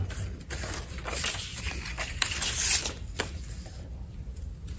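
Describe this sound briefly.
Two paper strips being folded over each other and pressed flat on a wooden desk.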